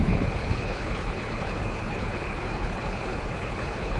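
Class 43 HST diesel power car running at standstill, a steady hum with a constant high whine over it. A brief louder low rumble comes in the first half-second.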